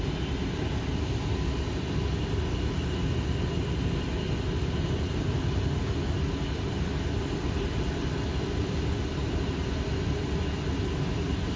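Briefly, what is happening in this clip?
Interior running noise of a TrolZa-62052.02 trolleybus on the move: a steady low rumble of body and road, with thin, steady electrical whine tones above it.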